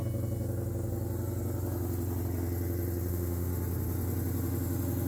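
Whipple-supercharged Gen 3 Ford Coyote 5.0 V8 idling steadily, with Spintech 6000 mufflers on the exhaust.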